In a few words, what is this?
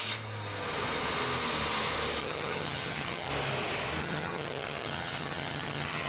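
car engine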